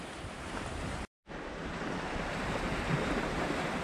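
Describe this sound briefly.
Sea water rushing and foaming along the hull of a Hallberg-Rassy 54 yacht under sail, with wind buffeting the microphone.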